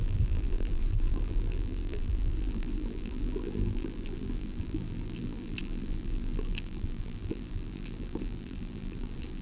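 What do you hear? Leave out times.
Underwater ambience heard through a camera's waterproof housing: a steady muffled rumble of water movement with faint scattered crackling clicks.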